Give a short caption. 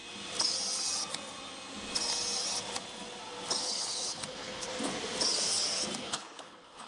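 Automatic flat-surface labeling machine running, with a steady hum underneath.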